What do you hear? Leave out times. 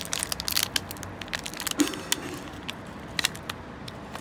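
Handling noise of a hard plastic lunchbox: scattered sharp clicks and taps.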